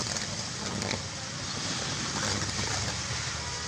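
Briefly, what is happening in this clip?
Gas-fed fire burning with a steady loud hiss.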